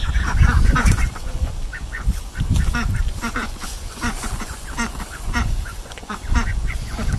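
Farmyard poultry calling, mostly short quacks of ducks repeated many times, over a low rumble.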